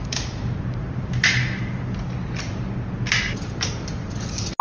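Scattered metallic clicks and scrapes as the slide of a Laugo Alien pistol is worked against a full magazine: the first round is very stiff to rack. Near the end comes a short, loud censor bleep.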